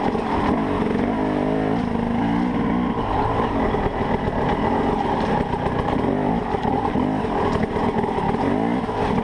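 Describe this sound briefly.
KTM dirt bike engine running under the rider, its revs rising and falling as the throttle is worked.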